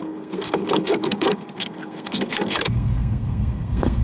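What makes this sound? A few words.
ratchet wrench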